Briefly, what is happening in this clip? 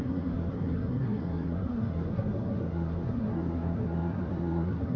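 Steady cabin drone of a Boeing 737-800 in flight, heard inside the cabin. Its CFM56-7B engines and the airflow make a constant low hum, with a few steady tones over an even rush.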